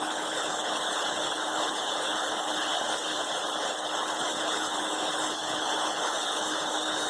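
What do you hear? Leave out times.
Porter Cable 7518 router motor running steadily at high speed with a steady high whine, as a V-bit engraves a design into a sheet of MDF on the CNC router.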